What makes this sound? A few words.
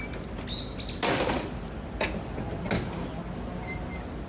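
footsteps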